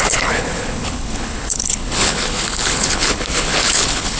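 Hand rummaging through a backpack pouch: fabric rustling, with a few sharp clicks of small gear items knocking together.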